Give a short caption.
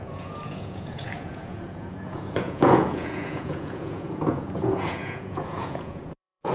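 Hands mixing and kneading thepla dough of wheat flour and chopped fenugreek leaves in a steel plate.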